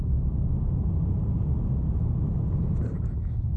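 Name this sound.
car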